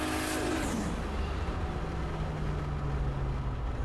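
Built single-turbo Toyota 2JZ-GTE straight-six pulling hard under acceleration. About a second in the throttle closes: the revs fall away sharply with a brief hiss of turbo flutter. The engine then runs on at low revs, slowly dropping.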